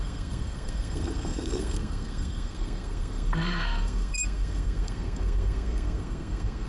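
Water trickling from an outdoor stone drinking fountain's metal spout and splashing over a hand, under a steady low rumble. A short voice sound comes just past halfway, followed by a brief high chirp.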